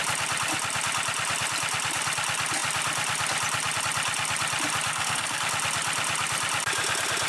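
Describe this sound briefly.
Engine of a large water pump running steadily, with a fast, even pulsing rhythm.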